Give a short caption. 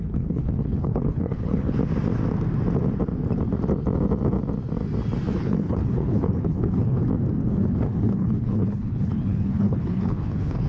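Steady low wind rumble on a bike-mounted camera's microphone while cycling, mixed with car traffic on a busy city street.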